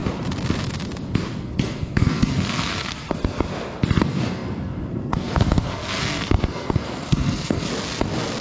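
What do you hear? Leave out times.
Aerial fireworks launching and bursting one after another.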